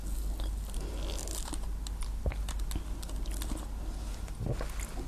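Close-miked chewing and small mouth clicks of a person eating sakura chiffon cake with whipped cream, with a plastic fork pressing down through the cake later on.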